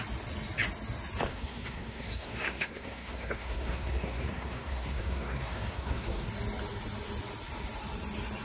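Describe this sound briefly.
Steady high, shrill chorus of insects.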